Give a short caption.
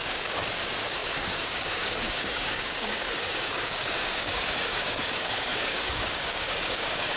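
Steady rushing of water from a thin waterfall falling onto rocks and running off as a small stream.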